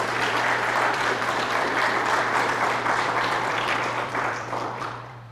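Small audience applauding, steady and then dying away near the end.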